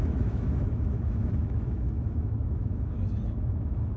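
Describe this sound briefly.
Road noise inside a moving car's cabin: a steady low rumble of tyres and engine at cruising speed.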